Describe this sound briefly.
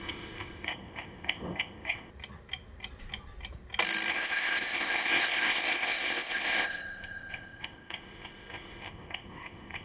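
Antique Junghans brass key-wind alarm clock ticking quickly and evenly.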